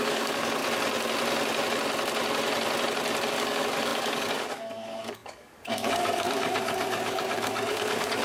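Electric domestic sewing machine stitching steadily, its needle beating in a fast, even rhythm, through two layers of cotton with fusible fleece between them. It runs in two stretches, stopping briefly about four and a half seconds in.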